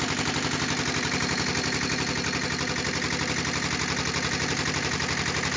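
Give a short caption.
Engine of a machine-driven firewood splitter running steadily.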